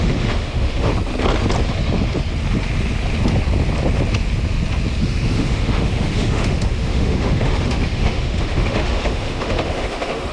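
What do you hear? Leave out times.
Wind buffeting the camera microphone on a moving mountain bike, over steady tyre noise on a wet, muddy trail and scattered clicks and knocks from the bike rattling over rough ground.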